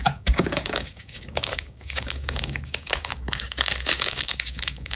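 Foil wrapper of a Yu-Gi-Oh booster pack crinkling as it is handled, then torn open across the top by hand, with a dense run of sharp crackles from about three and a half seconds in.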